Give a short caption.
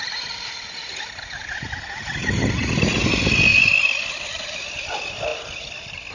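Reely Dune Fighter RC buggy's motor whining as it races over grass, the whine rising and falling in pitch with the throttle.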